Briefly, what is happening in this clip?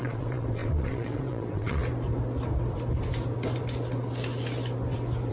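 Tarot cards being picked up and laid out on a glass tabletop.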